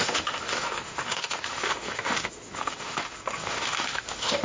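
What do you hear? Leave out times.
Hands opening a cardboard retail box and handling its plastic tray: irregular clicks, taps and crinkling of cardboard and plastic.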